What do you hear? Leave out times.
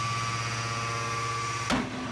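Hydraulic power unit of an Enerpat scrap metal baler running with a steady hum and whine.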